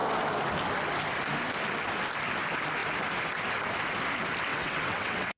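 Crowd applauding in an arena, a steady clapping that cuts off abruptly near the end.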